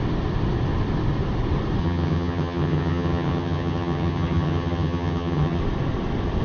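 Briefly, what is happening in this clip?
Steady rumble and hiss of a vehicle running, heard from inside its cab, with no distinct knocks or changes.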